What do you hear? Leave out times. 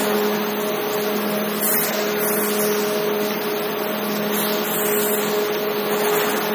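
Steady machine hum of an automatic brick-setting machine and belt conveyor, with a few steady tones under an even running noise.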